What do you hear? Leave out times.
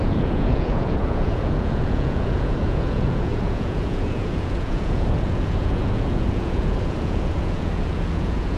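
Zenith 701's Rotax 914 Turbo four-cylinder engine and propeller running, heard from the wing strut under heavy wind buffeting on the microphone.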